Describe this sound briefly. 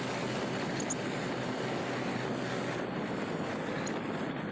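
Steady engine and road noise of a vehicle driving along a highway, heard from on board.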